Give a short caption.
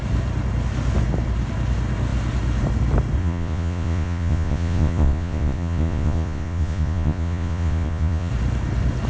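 Ferry under way: the ship's diesel engines give a steady low rumble, with wind buffeting the microphone.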